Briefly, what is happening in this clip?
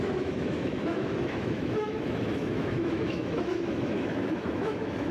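CSX freight train's covered hoppers, tank car and boxcars rolling steadily past over a grade crossing, the wheels running over the rails. The crossing's old warning bell is ringing.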